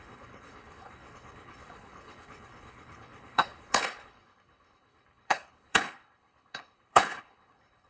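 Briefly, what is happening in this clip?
Hammer striking the 6.0 Powerstroke's oil cooler in its metal housing to knock it free of the O-rings that hold it in tight.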